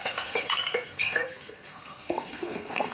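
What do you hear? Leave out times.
Small clinks of a stainless steel tumbler as a baby drinks from it.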